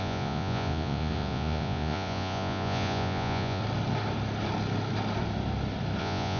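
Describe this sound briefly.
Plasser Duomatic ballast tamping machine running at close range: a loud, steady engine drone with a low hum.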